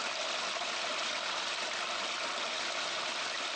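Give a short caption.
Water running and splashing steadily in a backyard water feature, an even rushing sound that never changes.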